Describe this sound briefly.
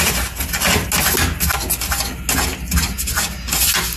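Brass garden-hose coupling being screwed by hand onto a water heater's brass drain valve: a run of irregular metallic clicks and scrapes as the fitting is turned and handled.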